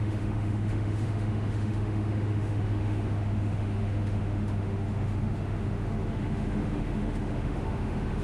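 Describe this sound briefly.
A bus engine running steadily while the bus drives along an open road, heard from on board as a constant drone.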